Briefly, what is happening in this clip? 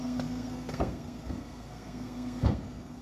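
Diesel engine of a Caterpillar hydraulic excavator running steadily, with a humming tone that swells and fades several times.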